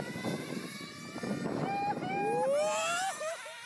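RC race cars' motors revving up and down, with a whine that climbs in pitch through the middle as they accelerate.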